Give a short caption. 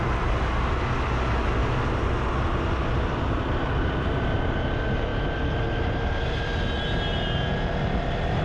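Street traffic heard from a moving bike: a steady din of vehicle engines and road noise.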